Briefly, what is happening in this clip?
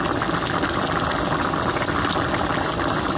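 A pot of ground chicken and mung bean soup boiling on the stove, bubbling steadily as it is stirred with a spatula.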